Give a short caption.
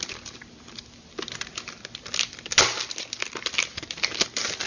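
Plastic sleeves and a kraft paper folder rustling and crinkling as they are handled and slid into a leather passport-size notebook cover, with scattered sharp taps.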